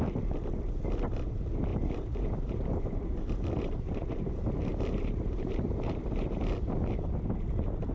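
Wind buffeting the microphone while cycling: a loud, steady low rumble, with many small irregular clicks and rattles.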